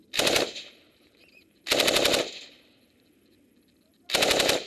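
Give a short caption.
Belt-fed machine gun firing short bursts: three bursts of several rapid shots.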